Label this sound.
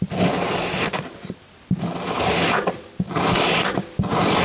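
kinetic sand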